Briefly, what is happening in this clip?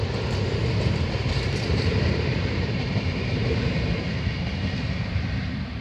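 Renfe electric passenger train running along the track.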